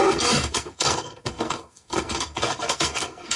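Rustling and a run of light clicks and knocks from craft items being handled on a work table.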